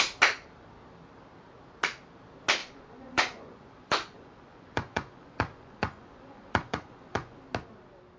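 A run of about fourteen sharp, separate clicks made by hand at a membrane gaming keyboard: spaced out over the first four seconds, then quicker and crisper over the next three.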